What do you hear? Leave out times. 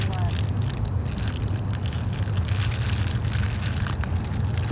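A steady low rumble.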